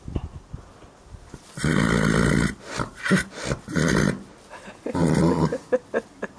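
A paint horse lying flat asleep, snoring loudly in three rough breaths: a long one about one and a half seconds in, a short one about three and a half seconds in, and another about five seconds in.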